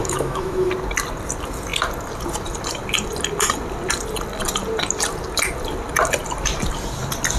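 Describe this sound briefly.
Close-up eating sounds of people eating rice and curry with their hands: wet chewing, lip-smacking and irregular small squelching clicks as fingers mix and pick up rice.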